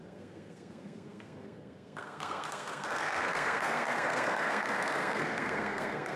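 Spectators applauding, starting about two seconds in and growing louder a second later into steady clapping.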